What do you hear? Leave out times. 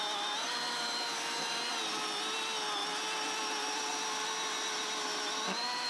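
Milwaukee M18 Fuel cordless chainsaw, its brushless electric motor whining steadily as the chain cuts through a log.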